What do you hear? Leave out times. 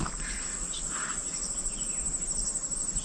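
Insects trilling in a steady, high-pitched, fast even pulse.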